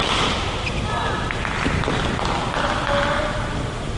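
Badminton rackets striking the shuttlecock in a short rally: about seven sharp cracks over three seconds, with short squeaks of shoes on the court. A murmur of voices in the arena sits underneath.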